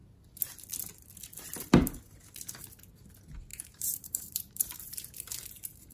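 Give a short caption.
Clear plastic wrapping crinkling and rustling as a rose-gold steel wristwatch is unwrapped and handled, in uneven spells with quiet gaps.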